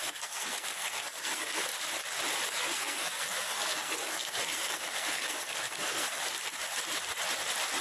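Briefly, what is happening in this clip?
Steady rain falling on water and grass, an even patter.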